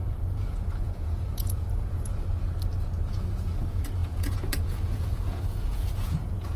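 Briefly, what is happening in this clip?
Scattered light metallic clicks and taps of an industrial sewing machine's bobbin and bobbin case being handled as the empty bobbin is replaced, over a low steady hum.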